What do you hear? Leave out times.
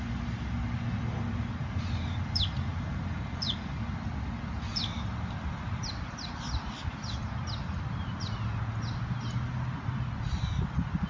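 Birds chirping again and again, short high notes that fall in pitch, over a steady low hum.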